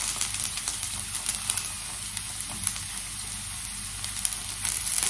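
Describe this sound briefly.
Pancake frying in oil in a pan.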